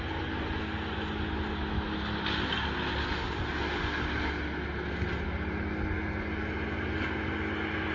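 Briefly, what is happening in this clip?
A steady engine drone with a constant low hum under a rushing noise.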